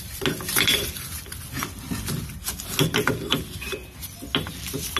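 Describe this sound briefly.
Scattered metallic clinks and taps as a Honda Elysion's rear brake caliper and a metal hand tool are handled and knocked together.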